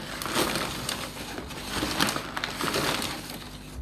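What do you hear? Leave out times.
Large paper flour sack crinkling and rustling as a hand and small plastic tub dig into it to scoop out flour.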